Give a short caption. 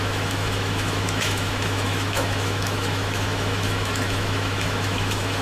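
Hand screwdriver working a tight screw into the 3D-printed plastic extruder parts of a Prusa i3 MK3S kit: a few scattered sharp clicks.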